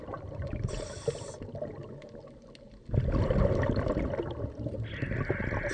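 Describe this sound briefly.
Scuba diver breathing through a regulator underwater.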